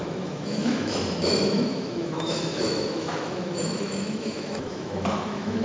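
Indistinct murmur of visitors' voices echoing in a large stone church, with a few sharp knocks and faint high ringing tones.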